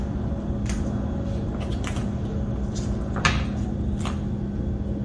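Leaves and stalks being snapped and torn off a raw cauliflower head by hand: a string of short, crisp snaps and rustles, the sharpest about three and a half seconds in.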